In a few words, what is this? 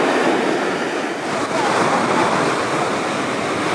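ocean surf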